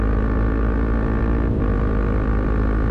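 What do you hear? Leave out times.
KTM Duke 690 single-cylinder engine, fitted with an Akrapovic exhaust and a GPR decat link pipe, pulling hard through the gears under way. Its pitch climbs steadily and falls back at each upshift, several times over.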